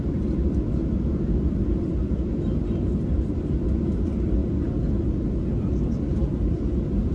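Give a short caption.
Steady low rumble inside the cabin of a Boeing 737-800 taxiing after landing, from the idling engines and the wheels rolling on the taxiway.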